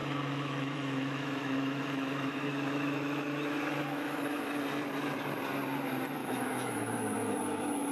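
Semi-truck's diesel engine running flat out under heavy load while pulling a weight sled, a loud, steady drone.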